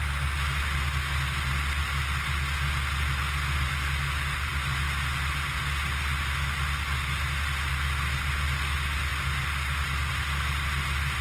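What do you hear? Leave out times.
Steady in-flight noise of a Pipistrel Virus ultralight heard from a camera mounted outside on the airframe: an even rush of airflow over a low, steady engine-and-propeller hum.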